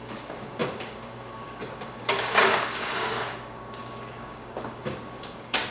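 Stainless steel wall oven door pulled open, a foil pan of steak slid onto the metal rack, and the door swung shut: a few clicks and knocks, a louder scraping stretch about a second long near the middle, and more knocks as the door closes near the end.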